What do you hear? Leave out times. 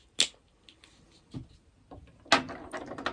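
Handling of metal air-shotgun shell casings and plastic wads in a plastic loading block: a few separate sharp clicks.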